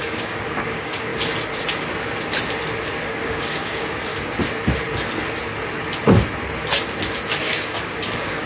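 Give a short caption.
Room-cleaning handling noises: scattered light clinks and rustles over a steady hum.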